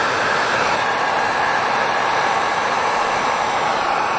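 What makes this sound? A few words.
blower noise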